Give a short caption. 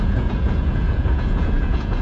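Freight train of open-top gondola wagons rolling past close by: steady, loud wheel-on-rail noise with faint ringing tones above it.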